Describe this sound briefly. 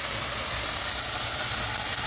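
Paneer cubes sizzling steadily as they fry in oil in a sauté pan, over a low steady hum.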